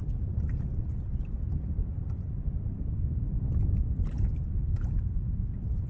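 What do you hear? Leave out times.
Steady low rumble of wind on an outdoor webcam microphone, with a few faint scattered clicks and ticks.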